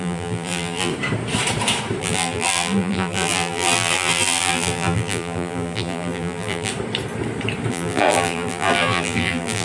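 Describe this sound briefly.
Mustard and cumin seeds sizzling in hot oil in an aluminium kadhai.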